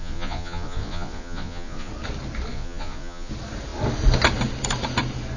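Scattered clicks of a computer mouse and keyboard, with a cluster of sharper clicks about four seconds in, over a steady low hum.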